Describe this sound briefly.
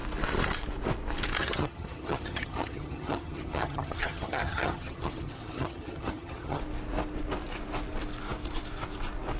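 Frozen shaved ice crunching, bitten and chewed and crumbled in a gloved hand: many sharp, crackling crunches in close succession. A faint steady hum runs underneath.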